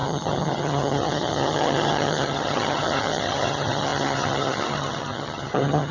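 Water poured from a saucepan into a hot pot of kale, hissing steadily as it hits the hot pan and fading after about five seconds. Near the end a few knocks come as a wooden spoon stirs against the pot.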